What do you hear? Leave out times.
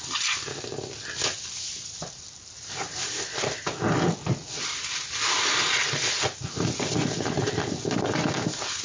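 Wet, sudsy sponges being squeezed and worked by hand: irregular squelching and crackling in uneven bursts with short pauses.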